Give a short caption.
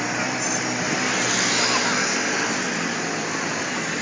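Motorcycle engine running steadily on the move, under a continuous rush of wind on the microphone, with town traffic around.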